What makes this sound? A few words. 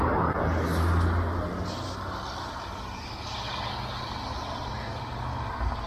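freight train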